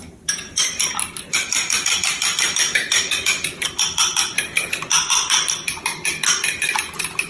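Egg and water being beaten in a small glass bowl, the utensil clinking rapidly against the glass at about six strokes a second. It starts about half a second in and stops a second before the end.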